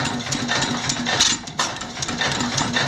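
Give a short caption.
1912 Fairbanks-Morse 15 hp hit-and-miss gasoline engine running without load: a fast, steady mechanical clatter as it coasts.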